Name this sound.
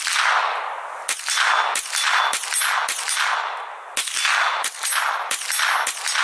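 rifle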